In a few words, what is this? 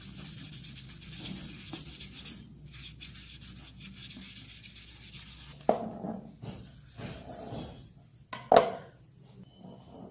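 cloth rubbing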